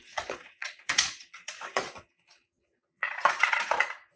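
Packaging handling: a foam packing insert pulled out of a cardboard box, with a run of sharp clicks, creaks and scrapes. It goes quiet for about a second, then a burst of rustling comes near the end as the cables in the box are handled.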